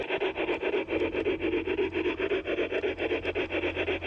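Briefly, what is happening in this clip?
G scale model train car rolling along garden railway track, heard from a camera riding on the car: a steady, rapid rhythmic rumble of the wheels on the rails, with a faint low hum for much of it.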